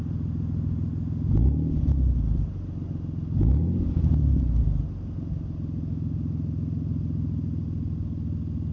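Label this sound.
car exhaust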